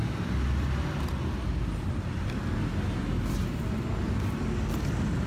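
Steady low background rumble, with a few light clicks of cardboard picture cards being handled, about three and a half seconds in and again near the end.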